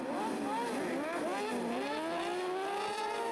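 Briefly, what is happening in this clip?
Carcross buggies racing, their motorcycle engines revving high, the pitch climbing through each gear and dropping as they shift and lift for corners. More than one engine is heard at once, their pitches crossing.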